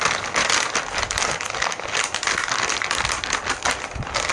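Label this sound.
plastic wrapper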